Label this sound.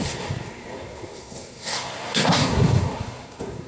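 door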